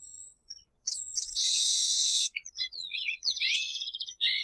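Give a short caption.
Red-breasted meadowlark singing.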